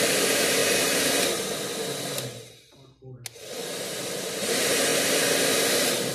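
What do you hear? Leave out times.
Handheld hair dryer blowing on high speed, a steady rush of air with a hum.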